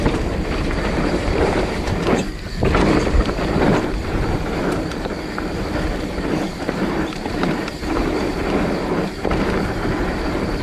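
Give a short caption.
Mountain bike riding down a dirt trail: knobby tyres rolling over packed dirt and leaves, the bike rattling over bumps, and wind on the microphone, with a few sharp knocks.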